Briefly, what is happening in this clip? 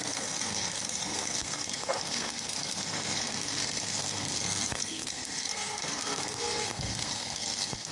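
Stick (arc) welding on steel: the electrode's arc crackles and hisses steadily over a low machine hum.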